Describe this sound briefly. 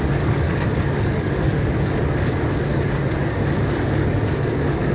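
John Deere 2056 combine harvesting wheat: the header's auger and reel turning as the crop is cut, over the combine's engine, a steady, unchanging mechanical noise with a low hum and a faint high whine.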